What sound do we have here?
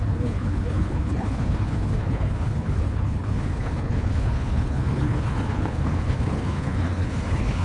Soundscapes > Urban
City street with traffic and people passing by, traffic lights beep and people talking.
people, town, street, traffic